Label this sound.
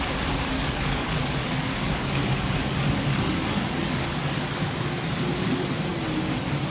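toy motor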